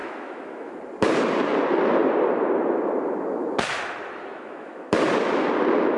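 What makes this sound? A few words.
firework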